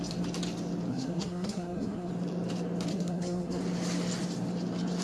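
Soft rustling and light pattering of rose petals dropped and stirred by hand in a bowl, over a steady low hum.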